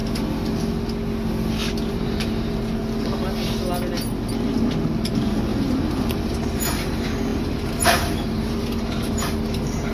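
A large bus's engine idling steadily, heard from inside the driver's cab, with a sharp click about seven and a half seconds in.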